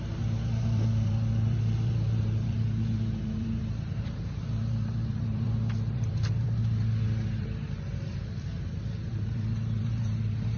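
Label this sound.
engine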